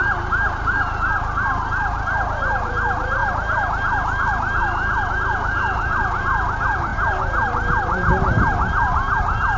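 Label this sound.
siren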